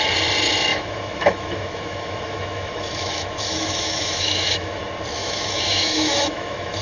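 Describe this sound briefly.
Wood lathe running with a steady hum while a hand-held turning tool cuts the spinning laminated wood blank in repeated passes, each a hissing scrape that comes and goes.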